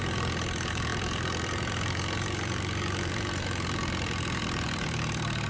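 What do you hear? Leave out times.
Antique farm tractor engine running steadily and loudly.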